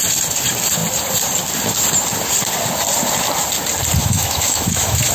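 Goats walking on snowy ground: faint hoof steps and scuffing, with a few louder low thuds in the last second and a half.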